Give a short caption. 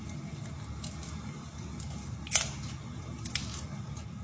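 Dry, papery garlic skins crackling and tearing as cloves are peeled with a small knife.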